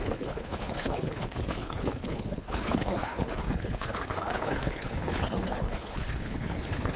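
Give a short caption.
Mountain bike riding over a rocky trail: tyres crunching on loose stones and the bike rattling with many small knocks, under a steady rumble of wind on the microphone.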